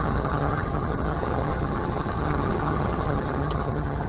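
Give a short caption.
Helicopter running on the ground: a loud, steady low rumble with a steady high whine over it, heard at the open cabin door.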